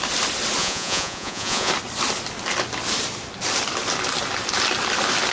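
Plastic soft-bait packages crinkling and rustling as they are handled, in irregular bursts.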